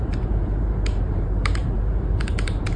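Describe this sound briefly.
Desk calculator keys being tapped with a pen tip: about a dozen light, irregular clicks as a sum is entered.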